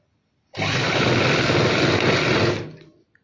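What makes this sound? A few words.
sewing machine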